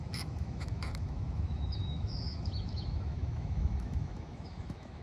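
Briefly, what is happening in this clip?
Low wind rumble on the microphone outdoors.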